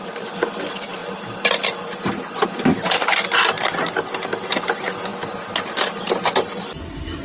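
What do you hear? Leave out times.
Crockery and plastic packaging handled: sharp clinks of ceramic plates and rattles of a plastic pastry tray as croissants are moved onto a plate.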